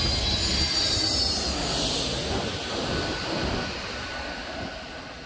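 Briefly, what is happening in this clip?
Twin-engine jet airliner on final approach passing low overhead.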